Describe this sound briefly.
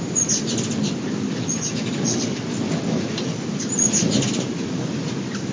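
Hummingbirds at feeders giving short, very high, squeaky chip and chatter calls, scattered irregularly throughout, over a faint steady low background hum.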